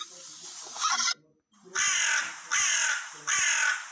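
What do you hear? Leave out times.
Recorded bird calls from a phone's animal-sounds app, played one after another with short gaps.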